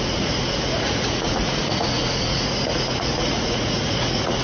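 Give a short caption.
Crickets chirring steadily, several high trills layered together, with a few faint clicks and knocks scattered through.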